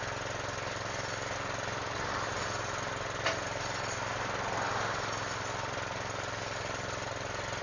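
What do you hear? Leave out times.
An engine running steadily at a constant speed.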